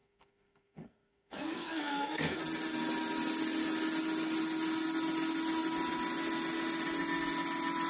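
Lado RS666 Jumbo electric retract actuator's motor whining steadily as it extends a 27 cm landing-gear leg carrying a 1.2 kg wheel. The motor starts about a second in, after near silence.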